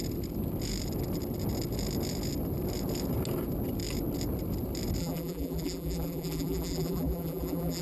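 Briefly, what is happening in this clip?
Bicycle riding on a gravel forest road: a steady rumble of wind on a bike-mounted camera's microphone and tyres rolling over the loose surface, with frequent small rattles and knocks as the bike jolts over bumps.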